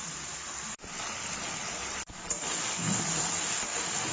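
Diced potatoes sizzling steadily in hot mustard oil in a metal kadai, frying until they turn reddish-brown. The sound cuts out for an instant twice.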